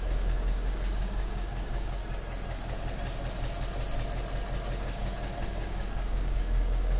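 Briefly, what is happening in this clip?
A 2012 Ford Mustang's 5.0 V8 running steadily at idle with a rapid, regular ticking knock.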